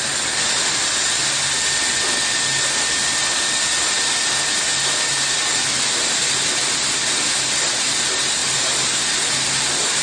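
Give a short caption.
Handheld blow dryer running steadily, blowing air over a wet Pomeranian's coat, with a thin steady whine over the rush of air.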